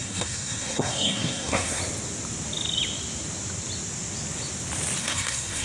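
Steady high-pitched insect drone with short chirping calls repeating every second or so, and a few sharp clicks and rustles of footsteps in grass.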